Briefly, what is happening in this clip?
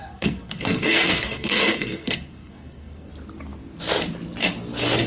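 A person slurping and sucking up rice and bottle gourd straight from a plate with the mouth, no hands, in several short, noisy bursts.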